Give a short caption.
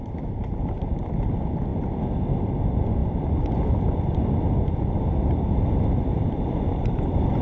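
Wind buffeting a helmet-mounted camera's microphone, mixed with the rolling rumble of a mountain bike descending a dirt forest trail.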